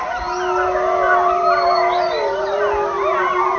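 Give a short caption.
Wolf pack howling in chorus: many overlapping, wavering howls at once.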